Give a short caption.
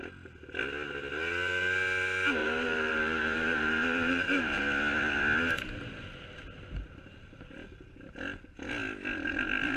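YCF pit bike's engine revving up and down as it is ridden hard, shifting through the gears on a dirt track, heard from a helmet-mounted camera.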